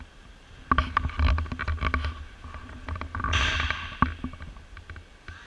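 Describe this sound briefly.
Handling noise on a body-worn GoPro action camera as the wearer moves off and starts walking.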